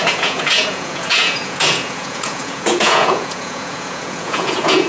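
Scattered knocks and clanks at the back of a military cargo truck as a soldier works at its tailgate, several single hits a second or so apart and the loudest pair near the end.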